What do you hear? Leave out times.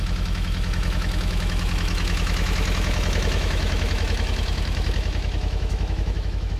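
Older tractor's engine running steadily as it pulls a field roller past.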